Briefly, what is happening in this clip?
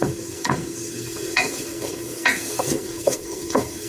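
Wooden spoon stirring chopped onion and garlic sautéing in olive oil in a stainless steel pot.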